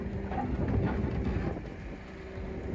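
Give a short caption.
John Deere 310D backhoe's diesel engine running, working harder while the hydraulic boom and bucket pry up and tip a heavy concrete slab. Several sharp knocks of the bucket and slab against concrete.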